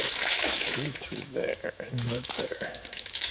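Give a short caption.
Foil trading-card packs being torn open and crinkled by hand, a continuous run of short crackling rustles, with cards shuffled between them.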